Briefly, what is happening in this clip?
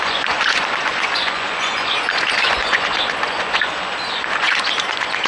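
A blackbird bathing in a shallow bird bath, flicking and splashing water with its wings in several quick flurries of rapid splashes.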